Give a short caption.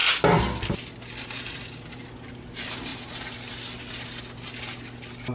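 Kitchen handling sounds.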